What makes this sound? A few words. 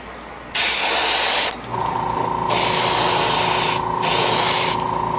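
airbrush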